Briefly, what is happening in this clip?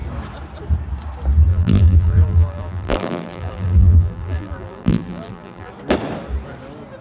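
T-Sky 'Smack Down' 200-gram consumer firework cake firing.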